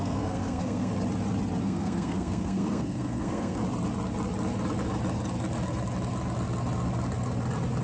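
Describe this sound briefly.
Engine of a late-1960s Ford Mustang fastback idling steadily.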